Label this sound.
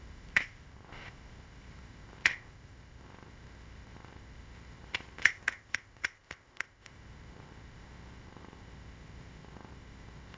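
cat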